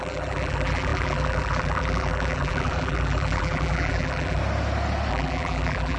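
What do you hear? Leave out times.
SAME Minitauro 50 tractor's air-cooled diesel engine running steadily as the tractor pulls a plough through the soil.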